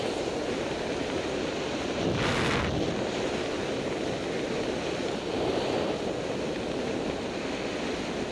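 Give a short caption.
Steady wind rushing over a helmet camera's microphone while descending under an open parachute canopy.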